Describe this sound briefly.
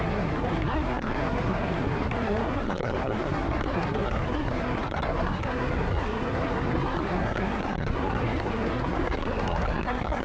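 Scooter riding along a road: a loud, steady rush of wind and road noise over the mounted camera's microphone, with the scooter's engine running underneath.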